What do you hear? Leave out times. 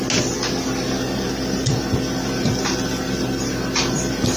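Scattered light clicks and knocks of a plastic food processor bowl and blade assembly being handled.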